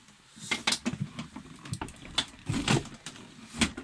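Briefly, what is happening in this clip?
Companionway steps that double as the engine cover being lowered back into place.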